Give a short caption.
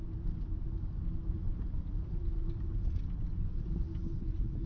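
Inside a moving car: steady low engine and road rumble with a faint constant hum.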